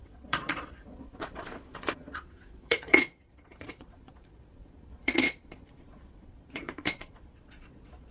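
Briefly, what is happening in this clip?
Glass parts of a siphon coffee maker clinking and knocking as they are handled: about a dozen sharp taps and clinks at irregular intervals, several with a brief glassy ring.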